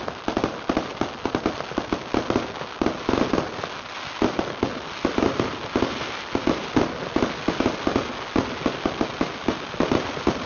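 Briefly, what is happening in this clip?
Fireworks barrage.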